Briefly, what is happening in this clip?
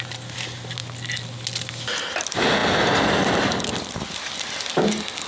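Food frying in a long-handled pan set on campfire coals. Handling noises and a few knocks come first.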